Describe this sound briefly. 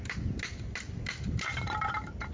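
Firewood being handled.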